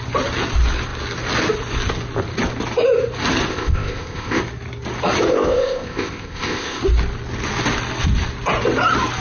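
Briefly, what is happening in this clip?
Brown paper bag crinkling and rustling in short crackly bursts as it is swung through the air and dragged over carpet, with dull thumps now and then. Brief vocal calls and glides come in between.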